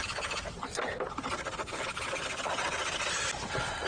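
Hand drill fire-making: a wooden spindle twirled between the palms and grinding against a wooden board. It makes a scratchy rubbing sound, with a few sharper knocks about a second in.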